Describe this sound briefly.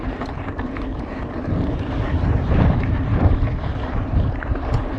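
Mountain bike riding: wind buffeting the microphone over tyre noise, with rattling clicks as the bike runs over rough ground.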